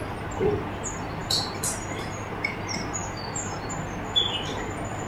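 Small birds chirping faintly: many short, high chirps scattered throughout, the loudest about one and a half seconds in.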